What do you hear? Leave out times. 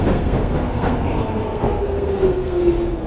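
London Underground train heard from inside the carriage: a steady running rumble with rail clatter.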